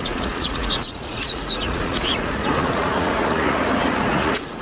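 Songbird calling: a quick run of short, high, falling chirps that slows to evenly spaced single notes, over a steady rushing background noise.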